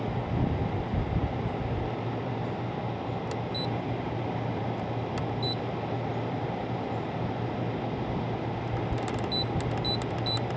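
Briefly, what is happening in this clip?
General Electric 5500 BTU window air conditioner running steadily on its fan, while its control panel beeps at each press of the temperature button.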